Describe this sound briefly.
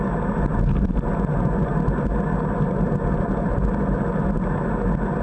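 Steady wind buffeting on the microphone of a camera mounted on a moving bicycle, mixed with the low rush of tyres on a paved path.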